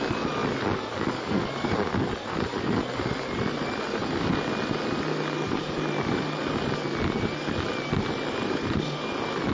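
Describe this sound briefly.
Vacuum cleaner running with a wavering motor whine as it is worked over dirty carpeted stair treads, the nozzle knocking and clicking against the steps many times.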